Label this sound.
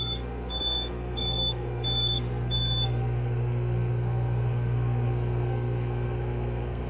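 fire alarm panel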